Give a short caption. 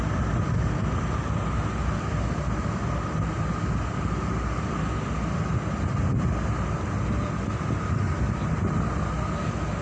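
A ship's engine runs steadily with a constant whine over it, and wind gusts rumble on the microphone.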